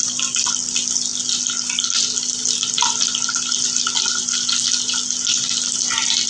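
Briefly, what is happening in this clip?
Sliced onions sizzling in hot oil in a frying pan, over a tempering of cumin, mustard seeds and curry leaves: a steady high hiss with fine crackles.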